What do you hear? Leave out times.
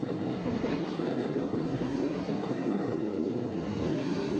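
Freight cars rolling past: a loud, steady noise of steel wheels on rail.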